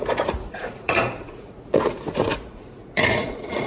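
Hard plastic parts and packaging being handled: a series of irregular knocks, taps and light clatter with some rustling.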